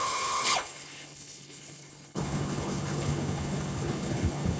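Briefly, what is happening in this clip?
Handheld power tool run in several bursts, each starting and stopping abruptly.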